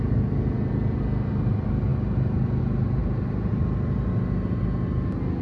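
An R46 subway train standing at a station platform, its equipment giving off a steady low hum and rumble with a few held tones.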